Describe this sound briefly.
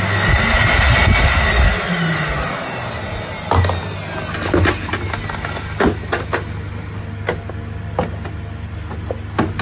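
Electrolux ZCX6400FF canister vacuum's motor, run with the top cover off.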